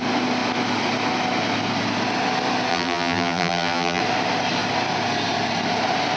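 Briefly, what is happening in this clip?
John Deere tractor's diesel engine running steadily while driving.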